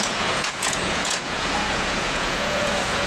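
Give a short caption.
Sharp plastic clicks and knocks as the side access door of a Canon imageRunner 1435 copier is unlatched and swung open, about eight clicks in all, over a steady background rush.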